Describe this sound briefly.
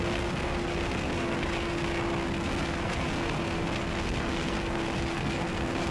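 Homemade foam RC plane's motor and propeller in flight, heard from its onboard camera: a loud, steady drone holding one pitch, with wind rushing over the microphone.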